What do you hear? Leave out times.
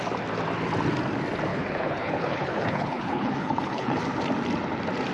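Steady wind noise on the microphone over the wash of water.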